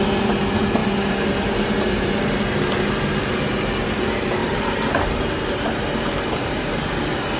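Xiaomi 1C robot vacuum-mop running, a steady whir of its suction fan and brushes as it works along the edge of a door and wall.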